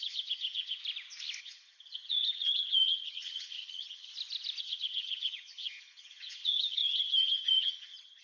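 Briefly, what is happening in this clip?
Birdsong.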